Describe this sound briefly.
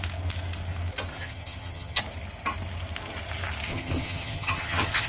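Steady sizzling of pitha batter frying in butter in a nonstick pan.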